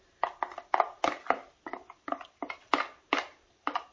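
Wooden spoon knocking and scraping against a plastic tub as melted butter is scraped out of it: a quick, irregular run of short light taps, about four or five a second, starting about half a second in.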